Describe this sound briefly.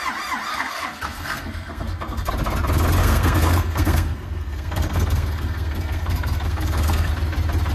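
Zetor 4718 tractor's diesel engine cold-started at about −5 °C after standing a week, preheated with a flame glow plug: the starter cranks suddenly.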